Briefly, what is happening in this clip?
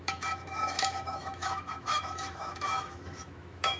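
Metal spoon scraping and clinking against a steel frying pan as food is scraped out into a container.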